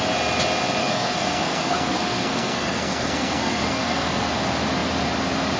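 Diesel engine of an asphalt paver running steadily at road works, a loud even mechanical noise, with a sharp click under half a second in.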